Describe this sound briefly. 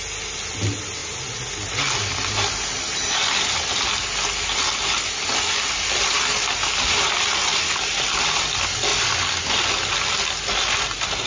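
Boiled sea snails in their shells being stir-fried in hot oil with seasonings: steady sizzling with frequent clicks of shells and spatula against the pan.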